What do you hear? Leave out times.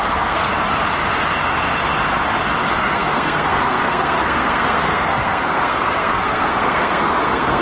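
CP series 2240 electric multiple unit accelerating away.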